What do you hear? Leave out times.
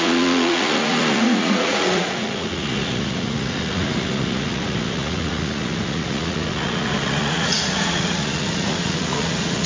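Jeep 4.6-litre stroker inline-six running on an engine dyno. After a steady low running note, it revs up under load in a dyno pull.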